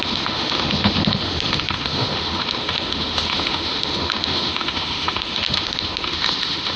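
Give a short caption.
Spray from a Dart 16 catamaran's hull pattering on the camera, many sharp droplet ticks over a steady rush of water and wind.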